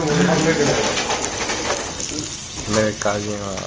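Beef slices and vegetables frying in oil in a small individual tabletop grill pan, a steady high sizzle.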